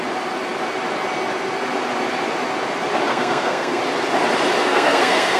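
Sanyo Electric Railway 5000-series electric train approaching the level crossing. Its running noise rises steadily and is loudest near the end as the train reaches the crossing.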